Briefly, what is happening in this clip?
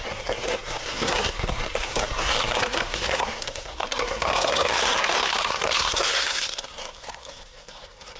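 Twin-shaft shredder's steel cutter discs crushing and tearing plastic Halloween figures.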